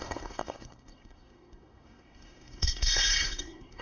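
Expanded clay pebbles (drainage balls) rattling and clinking as they are handled. A rattle at the start dies away by about a second in, and after a quiet stretch a louder rattle comes about three seconds in and again near the end.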